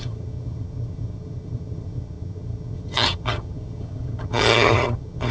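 Kitchen knife chopping through okra onto a plastic cutting board as the pod tops are cut off: a few short sharp taps, the loudest about three seconds in, with a brief hiss near the end, over a steady low hum.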